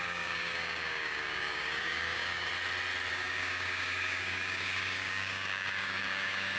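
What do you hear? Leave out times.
Multirotor drone's electric motors and propellers whining loudly and steadily, the pitch sagging and climbing as the throttle changes.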